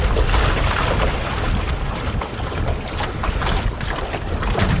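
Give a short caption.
Wind buffeting the microphone over water rushing and splashing against the bow of a small sailboat under way.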